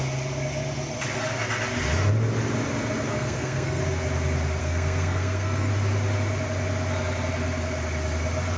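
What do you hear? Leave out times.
Hot rod engines running at low speed as cars roll slowly past, their deep rumble rising and falling several times, with people talking over it.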